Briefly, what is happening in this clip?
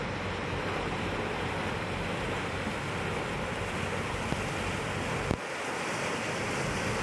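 Steady wind rushing and buffeting on the microphone, a continuous rumbling hiss.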